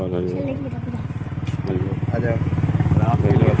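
Low, pulsing engine of a motor vehicle on the road, growing louder toward the end, with voices talking over it.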